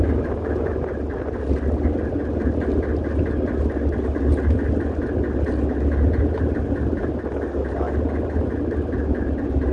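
A fishing boat's engine running steadily: a continuous low hum with a fast, even clatter on top.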